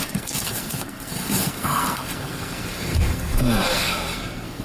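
A man sighing: a long out-breath whose pitch falls, about three seconds in, just after a low thump. Small clicks and rustles come before it.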